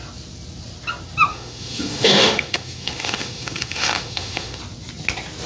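Dry-erase marker drawing on a whiteboard. It gives a few short squeaks, then a louder rasping stroke about two seconds in, then a quick run of short strokes as lines and loops are drawn.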